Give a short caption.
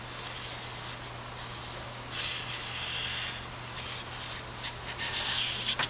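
A stick of charcoal scraping and rubbing across drawing paper in quick strokes, each one a short hiss, in irregular runs with brief pauses between them. A steady low hum runs underneath.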